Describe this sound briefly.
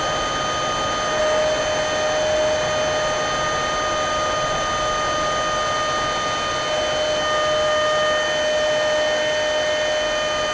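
Electric ducted fan of a foam RC F-16 model jet whining at a steady high pitch, with rushing air, heard from a camera inside the model.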